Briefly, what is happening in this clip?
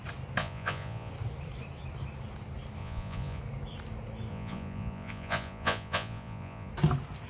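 Several guinea pigs munching leafy greens, with irregular sharp crunching clicks as they bite and tear.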